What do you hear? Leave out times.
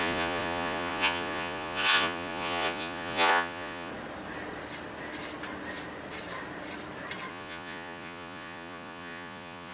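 Hand tools working the steel fittings of a skid-steer over-the-tire track: scattered metallic clicks and clanks.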